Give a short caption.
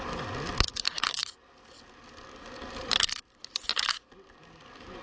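Electric model train running on its track, a steady mechanical rattle of motor and wheels on rail.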